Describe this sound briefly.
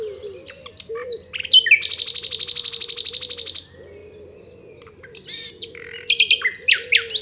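Common nightingale singing in separate phrases of loud repeated notes with short pauses between.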